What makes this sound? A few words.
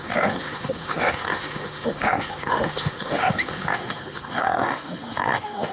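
animals fighting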